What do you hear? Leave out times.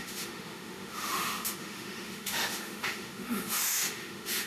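A man breathing hard through a set of burpees.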